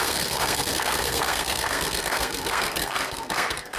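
Game-show prize wheel spinning, its pegs clicking rapidly against the pointer; the clicks slow and stop just before the end as the wheel comes to rest.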